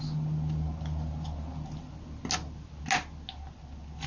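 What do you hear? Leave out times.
Scattered light clicks and taps from small objects being handled.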